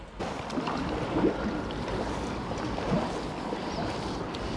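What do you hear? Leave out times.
Kayak paddling.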